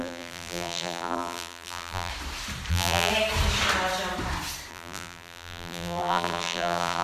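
Speech: a woman's voice in two stretches, about three seconds in and again about six seconds in, with quieter gaps between.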